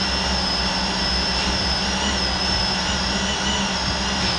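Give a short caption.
GEPRC Cinelog 35 cinewhoop FPV drone's brushless motors and ducted propellers, heard from the onboard camera: they start suddenly and hold a steady idle whine.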